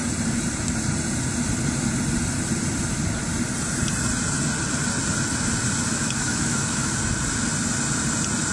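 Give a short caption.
Miniature pannier tank steam locomotive running: a steady hiss of steam with running noise.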